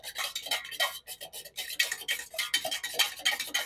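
A utensil stirring quickly around a stainless steel saucepan of melted beeswax and oil, a rapid run of scraping clinks against the pan's sides and bottom, several strokes a second.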